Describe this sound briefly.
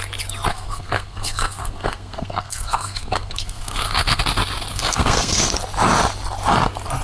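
Close-up biting and chewing of soft, snow-like freezer frost: many crisp crunches in quick succession.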